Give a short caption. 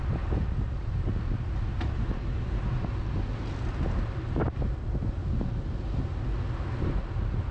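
Steady low rumble of wind on the microphone during a ride along city streets, with traffic noise and scattered light knocks.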